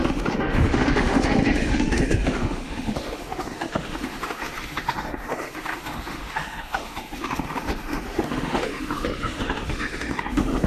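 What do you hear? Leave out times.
Mountain bike riding down a rough enduro trail: steady rolling noise of the tyres over dirt and rock.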